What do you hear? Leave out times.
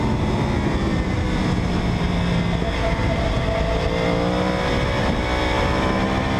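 2009 Yamaha R1's inline-four engine under hard track riding, its revs rising and falling as the bike accelerates and shifts, over a heavy rush of wind.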